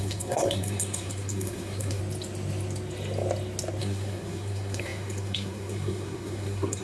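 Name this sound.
water tap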